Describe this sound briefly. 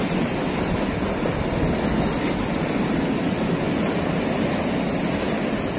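Sea surf breaking and washing over a rocky shore.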